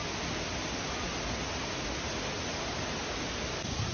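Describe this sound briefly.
Steady rush of a tall cascading waterfall: an even hiss of falling water with no breaks or surges.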